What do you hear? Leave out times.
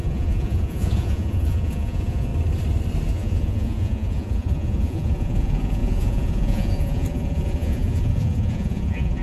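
City circulation bus driving, heard from inside the passenger cabin: a steady low engine and road rumble.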